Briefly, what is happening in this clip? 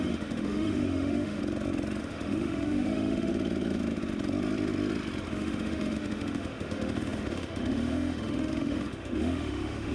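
Husqvarna dirt bike engine running as it is ridden along a narrow, rough trail, its revs rising and falling with the throttle, with a few brief dips where the throttle is rolled off.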